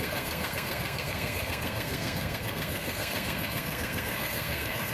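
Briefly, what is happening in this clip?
Helicopter running on the ground with its main rotor turning: a loud, steady turbine and rotor din with a rapid blade chop.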